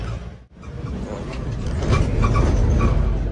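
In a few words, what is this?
vehicle horn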